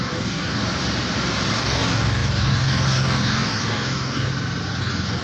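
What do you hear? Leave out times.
Road traffic passing on a city road.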